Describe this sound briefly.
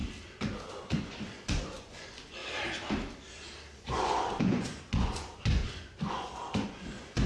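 Repeated thuds of hands and feet landing on a hardwood floor during burpees without a push-up, with hard breathing between the landings.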